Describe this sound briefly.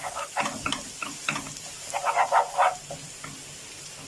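Minced garlic sizzling in melted butter in a small nonstick saucepan, stirred with a wooden spoon that knocks and scrapes against the pan in short runs of quick strokes. The garlic is being fried until it turns a light golden colour.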